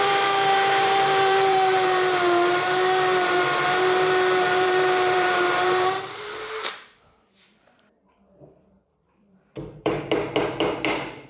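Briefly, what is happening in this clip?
Bosch GSB 180 LI 18V cordless impact drill drilling into masonry.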